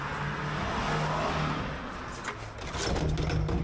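High-pressure sewer-jetting hose being pulled off the jetter's drum reel by hand: a rubbing rustle that turns into louder clattering and scraping about three seconds in. A steady low engine hum runs underneath.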